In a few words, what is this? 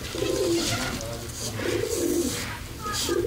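pigeon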